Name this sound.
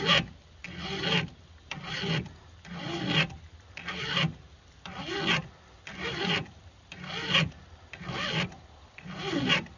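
file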